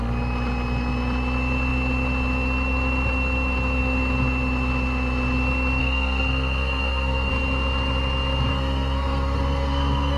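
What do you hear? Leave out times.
Electric motor and propeller of an RC airboat, heard from a camera mounted on board.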